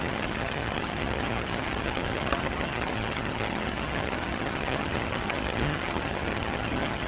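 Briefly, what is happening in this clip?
Steady hiss of a car driving on a wet road in the rain.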